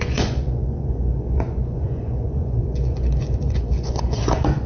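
Oracle cards being handled in a flip-through: scattered light clicks and taps as a card is slid off the deck and turned over, with a cluster about three seconds in and more near the end, over a low steady hum.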